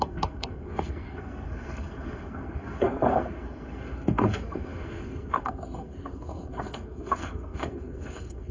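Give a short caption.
Light plastic clicks and knocks from handling an oil funnel and screwing the oil filler cap back onto the engine's filler neck.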